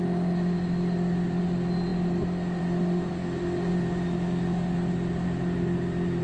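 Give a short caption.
Jet boat's engine running steadily under way.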